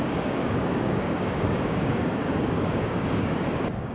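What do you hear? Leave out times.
Loud, steady rush of a river and waterfall in a rocky gorge, even and unbroken.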